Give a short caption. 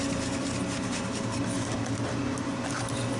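Foam dauber dabbing acrylic paint through a plastic stencil onto a journal page: a steady run of quick soft pats and scuffs, over a low steady hum.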